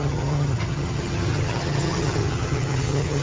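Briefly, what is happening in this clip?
Low drone of an approaching freight train's diesel locomotive, a CSX GE ES40DC, not yet in sight.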